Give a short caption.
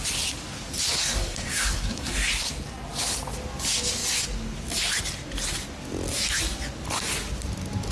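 Hands rubbing and pulling through hair during a head massage.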